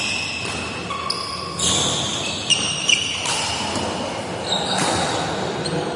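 Badminton doubles rally: rackets strike the shuttlecock about every second or so, with two sharp louder hits near the middle. Between hits there are brief high squeaks of court shoes on the mat, echoing in the hall.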